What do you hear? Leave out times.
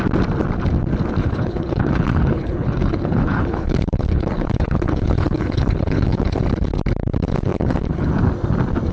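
Wind buffeting the microphone of a bicycle-mounted camera while riding, with steady road rumble and frequent sharp knocks and rattles.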